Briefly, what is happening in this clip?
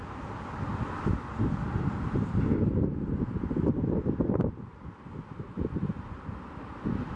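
Boeing 757-200 jet engines at takeoff power.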